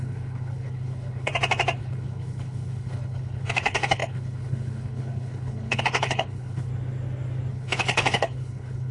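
An animal's short rattling calls, each a quick run of clicks, four times about two seconds apart, over a steady low hum.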